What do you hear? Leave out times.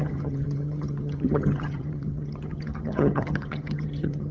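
Water slapping and lapping against the hull of a drifting jet ski in short irregular splashes, over a steady low hum.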